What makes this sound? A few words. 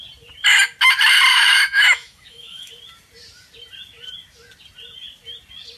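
rooster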